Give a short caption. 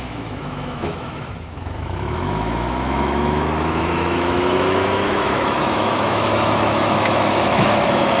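Timberjack 225 cable skidder's diesel engine revving up and falling back again and again as the machine moves and turns.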